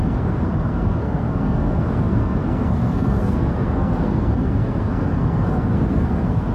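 Steady rumble of road and engine noise inside the cabin of a moving SUV.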